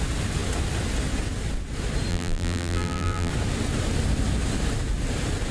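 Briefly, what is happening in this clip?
Heavy rain and strong gusting wind of a severe thunderstorm, a loud, steady rushing noise.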